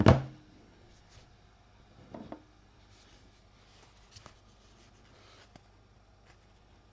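Trading card packs and cards being handled on a table. A loud, short rustling knock comes right at the start, a softer one about two and a half seconds in, then faint clicks and rustles of cards being sorted.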